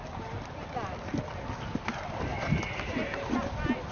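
Hooves of a show-jumping horse cantering on grass turf, a run of dull irregular thuds, heard under people's voices talking.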